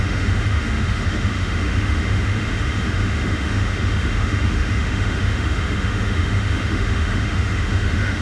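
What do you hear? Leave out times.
Steady in-flight noise inside a Boeing 757 flight deck on approach: a low rumble with an even hiss above it, unchanging throughout.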